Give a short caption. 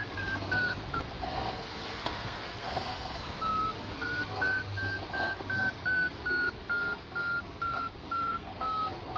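Hang glider variometer beeping in quick short pulses, its pitch rising and falling as the climb rate changes, in several runs with short pauses between: the sign of climbing in a weak, patchy thermal. A steady rush of air runs underneath.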